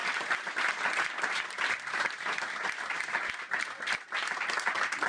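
A small group of people applauding, a dense and steady patter of hand claps.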